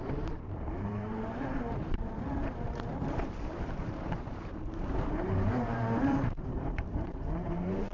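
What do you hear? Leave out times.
Racing jet ski's engine running hard heard from an onboard camera, its pitch rising and falling again and again as the throttle changes, over a heavy rumble of water and wind. Spray and sharp knocks hit the microphone throughout.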